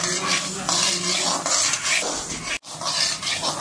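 Steel spoon stirring and scraping fenugreek seeds around a dry metal kadai, the seeds rattling against the pan in repeated strokes, as they are dry-roasted to a dark brown. The sound cuts out for a moment a little under three seconds in.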